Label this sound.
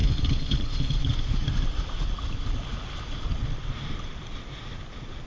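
wind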